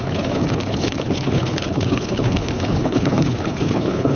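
Heavy wind-driven rain pelting a car's windshield and roof, heard from inside the cabin as a dense, steady patter. Strong wind buffets the car, giving a low rumble underneath.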